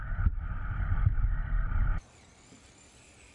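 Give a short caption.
Traxxas Summit RC truck's electric drive whining high as it crawls over creek rocks, the pitch wavering with the throttle.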